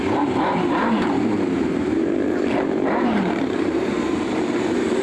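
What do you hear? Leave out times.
Many motorcycle engines, mostly sport bikes, running and revving together as a group rolls past at low speed. The pitches of the separate engines overlap and keep rising and falling.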